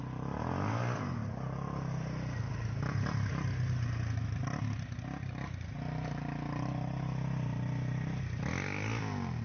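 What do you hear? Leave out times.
Yamaha Raptor 350 quad's single-cylinder four-stroke engine running.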